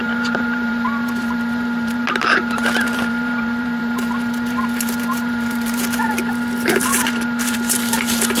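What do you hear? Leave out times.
A steady electrical hum under scattered taps and knocks as a burrito is pressed and rolled on a countertop by hand.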